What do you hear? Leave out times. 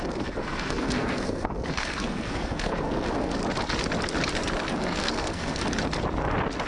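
Wind rushing over the camera microphone and mountain bike tyres rolling over a dirt trail at speed, with frequent rattles and knocks from the bike over bumps.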